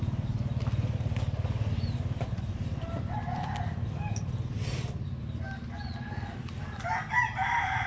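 A rooster crows twice: a fainter crow around the middle and a louder one near the end. Underneath runs a steady low rumble.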